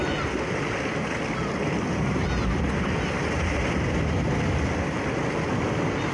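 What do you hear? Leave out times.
Sea and wind washing steadily against a rocky shore.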